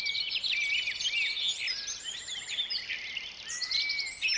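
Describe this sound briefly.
Several songbirds singing at once: a dense, continuous chorus of overlapping chirps, trills and rising whistles.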